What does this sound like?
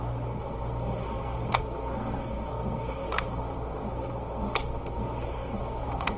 Sound effects > Objects / House appliances
A Kodak M4 Instamatic movie camera locking and unlocking.